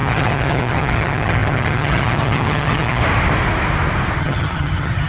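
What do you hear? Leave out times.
Road traffic noise with a low engine rumble, swelling and fading as vehicles go by.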